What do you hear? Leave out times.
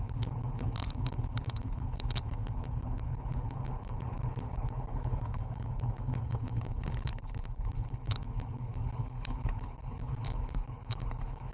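Wind buffeting a bike-mounted Garmin VIRB action camera's microphone while cycling at about 19 mph, a loud, steady low rumble. Frequent small clicks and rattles from the bike going over the cracked road surface are heard throughout.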